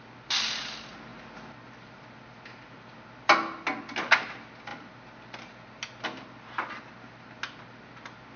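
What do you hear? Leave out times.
Sharp irregular ratchet and wrench clicks as the transmission pan bolts are loosened.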